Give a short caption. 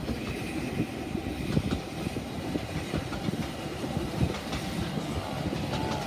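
Narrow-gauge railway carriages running along the track with a steady rumble and rattle.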